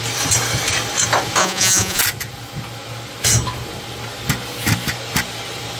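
Metal honeycomb work bed of a laser cutter being lifted and slid out of the machine: a string of clicks and knocks, loudest about two seconds in and again a second and a half later. A steady low hum runs underneath.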